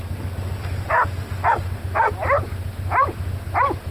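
Hog-hunting bay dogs barking as they hold a boar hog at bay: six sharp barks in a quick series, about half a second apart, over a steady low hum.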